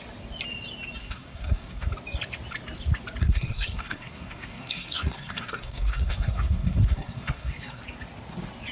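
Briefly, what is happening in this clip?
Mixed flock of songbirds, northern cardinals and red-winged blackbirds among them, giving many short, high chip calls at a ground feeding spot.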